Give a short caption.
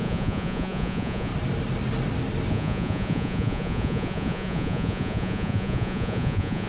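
Steady flight-deck noise of an Airbus A320 on a stabilized final approach: an even rush of air with a low steady hum beneath it.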